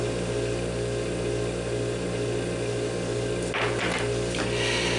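Steady low electrical hum. About three and a half seconds in, a brief light clink as the metal chain bracelet is set down on the table.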